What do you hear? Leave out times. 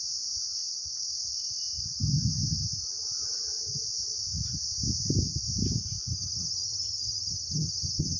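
Steady high-pitched insect chorus, a continuous shrill drone of crickets, with irregular low rumbling bumps on the microphone.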